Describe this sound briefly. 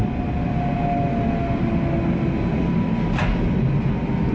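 Berlin S-Bahn train heard from inside the carriage as it runs into a station: a steady rumble of wheels on rails with scattered clicks over the track, and a motor whine falling slowly in pitch as the train slows.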